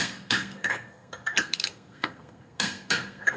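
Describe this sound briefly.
Long-handled hand ratchet clicking as the lug nuts are run down on a wheel.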